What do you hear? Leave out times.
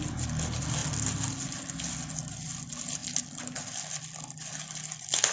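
Plastic packaging crinkling and rustling as a wallet is unwrapped by hand, with a run of sharp crackles and snaps.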